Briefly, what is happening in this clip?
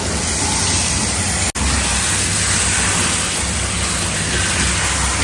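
Handheld shower sprayer running steadily, water hissing and spattering onto a wet dog's coat and the floor of a stainless steel grooming bathtub.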